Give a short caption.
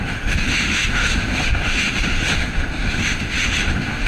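Walking sounds picked up by a body-worn camera: a steady rush of wind and rubbing on the microphone, with many small irregular crunches and rustles of footsteps and brushing through leaves, brush and snow.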